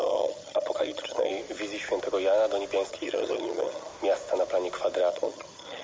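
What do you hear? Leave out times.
Continuous speech from one voice, with the thin, narrow sound of a radio broadcast.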